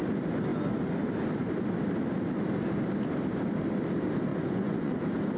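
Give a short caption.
Steady cabin noise of a jet airliner climbing after takeoff, with engine noise and airflow heard from a window seat over the wing. It is a loud, even, deep rumble with a faint thin high whine over it, unchanging throughout.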